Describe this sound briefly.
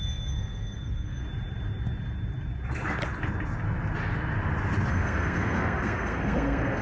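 Heights hydraulic elevator car running with a steady low rumble.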